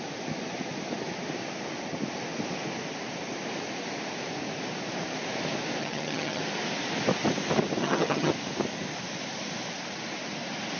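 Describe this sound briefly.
Water rushing steadily through a dam spillway, churning whitewater making a continuous noise.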